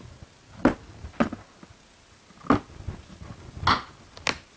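Scissors snipping through plastic packing straps bound around cardboard cartons: about five sharp separate snips and snaps, one near the end longer and rougher.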